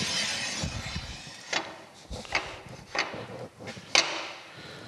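A short scraping at the start, then about half a dozen sharp metal clicks and clunks of steel parts and hand tools being handled on a metal planer's cast-iron saddle, the loudest about four seconds in.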